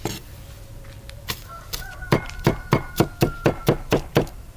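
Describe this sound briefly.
Knife chopping on a cutting board in short bursts: four strokes.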